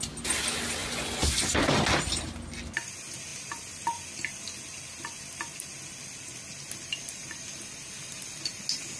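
Thin trickle of water from a bathroom sink tap, with small drip-like ticks about twice a second. Before it, about one and a half seconds in, comes a short loud burst of noise.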